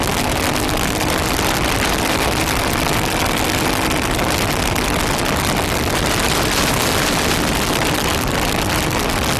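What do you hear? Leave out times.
Racing go-kart's small single-cylinder engine running hard at race speed, its note rising and falling slightly through the turns, with heavy wind noise on the microphone.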